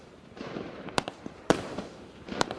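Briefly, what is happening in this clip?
Asgard SU 05-76 firework cake firing shot after shot.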